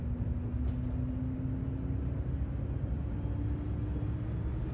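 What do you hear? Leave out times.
Electric Forchbahn commuter railcar heard from the driver's cab: a constant rumble of wheels on track, with a traction-motor whine. The whine holds one pitch.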